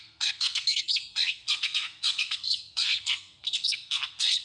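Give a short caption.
Long-tailed shrike singing loudly.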